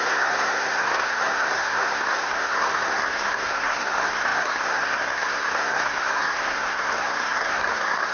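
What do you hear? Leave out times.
Large audience applauding.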